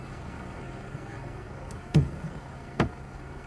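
Steady drone of a motorboat engine, with three sharp knocks a little under a second apart, the first the loudest.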